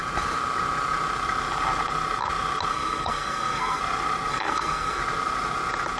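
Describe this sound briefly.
Steady hum of the bowfishing boat's motor running low.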